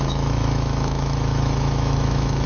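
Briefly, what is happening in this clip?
Ryan Greensaire 24 core aerator running, its small engine going steadily while the tines work.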